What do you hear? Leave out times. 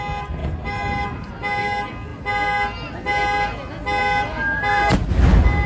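Aerial firework shells bursting.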